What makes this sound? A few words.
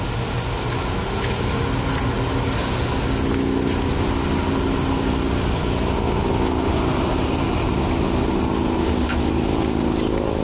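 car engine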